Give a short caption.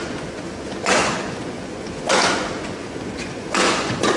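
Badminton rally.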